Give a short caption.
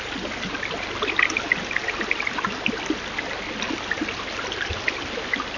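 Shallow rocky stream babbling over stones: a steady rush of water with many small splashes and trickles.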